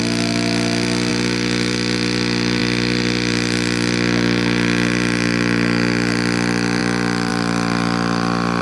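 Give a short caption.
Vintage tractor engines running with a rough, pulsing sound.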